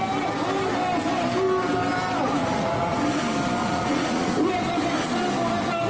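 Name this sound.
motorcycle engine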